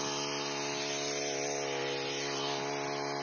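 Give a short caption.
Brush cutter engine running steadily with a tiller attachment, its rotating tines digging into soil and grass.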